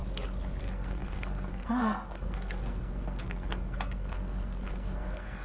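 Close-miked chewing and biting of crispy fried chicken in balado chili sauce: a run of crunchy, wet clicks. There is a short hum about one and a half seconds in and a burst of hiss near the end.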